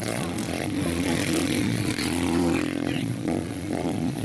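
Dirt-bike engines revving as several motorcycles ride up a dusty trail, the pitch rising and falling with the throttle.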